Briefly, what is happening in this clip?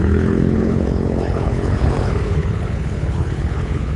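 Motorcycle engine passing on the road.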